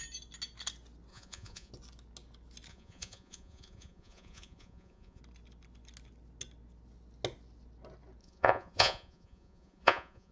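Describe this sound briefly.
Light metallic clicks and clinks of small screws and hardware being handled and fitted into motorcycle clip-on handlebar clamps.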